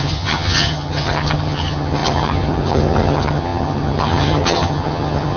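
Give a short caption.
Footsteps on gravel and dead leaves, uneven short steps with a low rumble underneath.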